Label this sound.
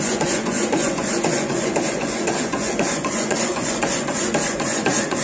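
machine tool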